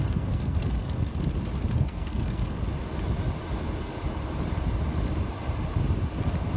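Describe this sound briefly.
ET2 electric multiple unit running along the track, heard from its cab side window: a steady rumble of wheels on rails mixed with heavy wind buffeting on the microphone.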